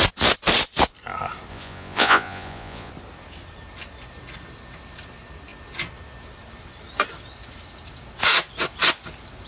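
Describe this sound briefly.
Short blasts from a can of compressed air blown into the brass service-valve fittings of a ductless mini-split to clear out debris and moisture.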